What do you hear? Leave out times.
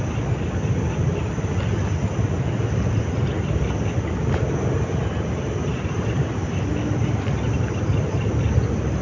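Steady high-pitched chorus of crickets over a low steady rumble.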